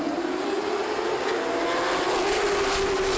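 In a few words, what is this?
race car engine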